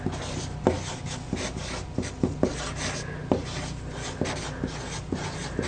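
Felt-tip marker scratching and squeaking across chart paper as words are written, in many short irregular strokes with brief pauses between them.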